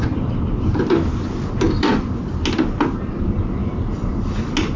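Irregular light clicks and knocks of something being handled, about eight in all, the loudest about two seconds in.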